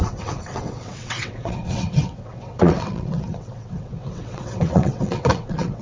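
A spoon scooping powdered sugar and scraping it through a fine wire-mesh sieve: soft rubbing and light taps, with one sharper knock about two and a half seconds in.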